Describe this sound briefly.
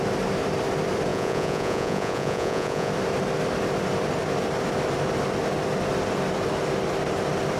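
Steady machine hum in a large industrial hall: two constant tones over an even rushing noise, with no change in level or pitch.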